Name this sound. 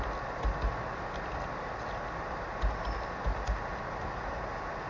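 keyboard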